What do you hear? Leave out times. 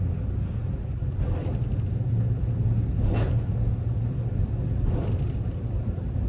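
Takao Tozan Railway cable car running downhill: a steady low rumble from the car on the rails.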